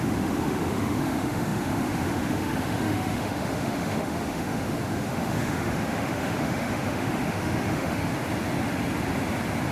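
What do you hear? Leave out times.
Muddy floodwater of a stream running full, rushing and churning in rapids over the ground: a loud, steady, deep rush of water.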